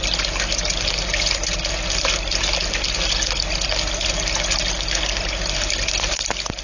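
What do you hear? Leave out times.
Water trickling and pouring steadily into a small garden pond, with a steady low hum underneath.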